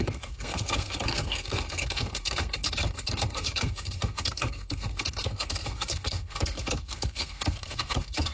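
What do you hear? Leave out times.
Hand screwdriver backing out the screws that hold a car radio into the plastic dashboard, with irregular small clicks and scrapes of the tool and fingers on the plastic trim.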